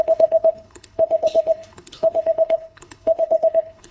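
Morse code for the number five: five short beeps (five dits) of one steady tone, heard four times in a row, about one group a second.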